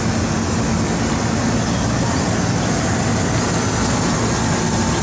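Steady hum and hiss of an electric train standing at a station platform, with a low, even drone and no change in pace.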